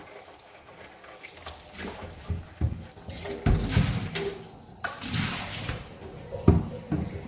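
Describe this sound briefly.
Water running from a tap into a kitchen sink while dishes are washed by hand, with scattered knocks and clinks of dishes.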